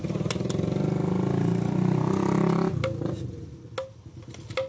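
A small motorcycle engine runs with a pulsing note that climbs in pitch and cuts away about three seconds in. After it, a metal spatula clinks against the steel wok three times, each strike ringing briefly.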